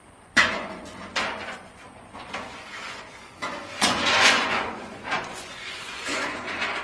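A long sheet of ribbed metal siding being handed up and handled against a scaffold, clattering and scraping, with a sharp bang about half a second in and a longer scrape around the middle.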